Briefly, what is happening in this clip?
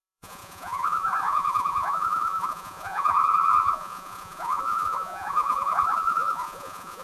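Bird calls: four phrases of a fast, quavering trill over a steady, held tone.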